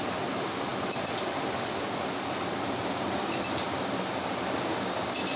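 A metal spoon clinking lightly against a small glass bowl a few times as mustard oil is scooped out and drizzled, over a steady background hiss.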